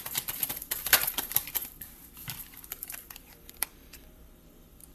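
A deck of tarot cards being shuffled by hand: a quick run of sharp card clicks and flutters that thins out after about two seconds to a few scattered clicks.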